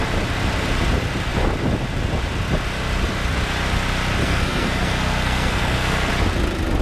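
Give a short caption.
Loncin G420 single-cylinder petrol engine on a belt-driven pressure washer running steadily, with no water being sprayed.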